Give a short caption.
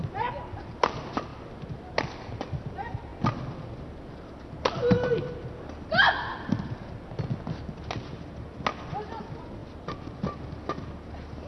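A badminton doubles rally.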